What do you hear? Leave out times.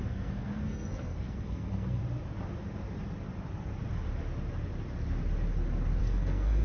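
Street traffic rumbling.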